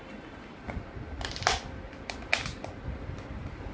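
Snap-on plastic lid of a takeaway food container clicking as it is pried open. About half a dozen sharp clicks, the two loudest near the middle.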